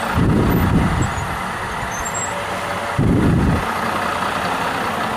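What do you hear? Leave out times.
Steady hum of slow traffic and an idling motorcycle in a road tunnel.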